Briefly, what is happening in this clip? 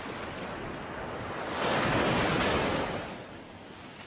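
Sea surf swelling and fading as waves wash in and draw back, three slow surges.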